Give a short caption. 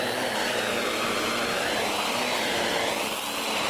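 Quadcopter's electric motors and propellers whining steadily.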